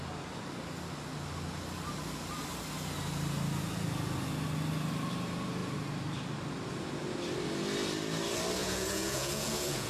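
A motor vehicle engine running and rising in pitch, growing louder to a peak about eight and a half to nine and a half seconds in, then falling away, like a vehicle passing.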